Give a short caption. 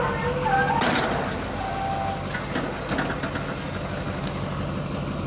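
A 2007 GMC 2500HD pickup's engine idling steadily. A few sharp knocks come through, and at times a higher whine rises and falls over it.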